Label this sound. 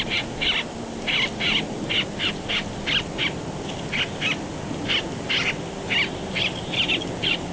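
bird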